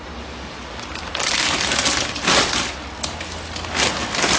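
Plastic snack bag (a family-size Twisties bag) crinkling as it is handled: a few light clicks, then several loud bursts of rustling from about a second in.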